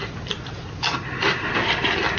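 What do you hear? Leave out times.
Eating noises close to the microphone: irregular small clicks and crackles of chewing and handling food.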